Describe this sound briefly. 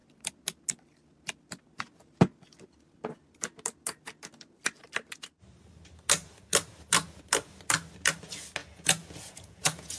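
Hands pressing and squeezing slime, making sharp wet clicks and pops as air pockets burst.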